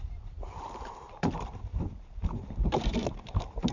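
Sharp knocks and clatter on a bass boat with some water splashing as a fish is brought aboard on the line, the loudest knock about one and a half seconds in, over a steady low wind rumble on the microphone.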